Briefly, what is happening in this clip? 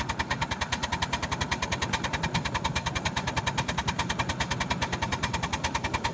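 Ride-on scale Pacific-type steam locomotive running steadily along the track, giving a rapid, even beat.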